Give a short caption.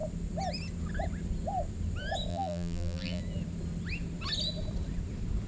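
A flock of rainbow lorikeets and other backyard birds calling while feeding on the ground.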